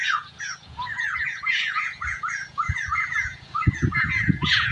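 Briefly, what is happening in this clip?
Birds chirping steadily in quick, repeated short notes.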